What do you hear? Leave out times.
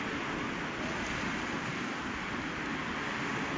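Sea surf breaking and washing onto a rocky shore, a steady rush of waves without pause.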